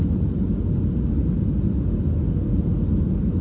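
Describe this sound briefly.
Steady low rumble inside a jet airliner's cabin on final approach, from the engines and the rush of air, with a faint steady hum above it.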